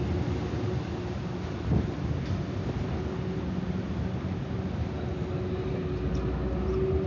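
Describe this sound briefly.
Car ferry's engines running steadily at the berth.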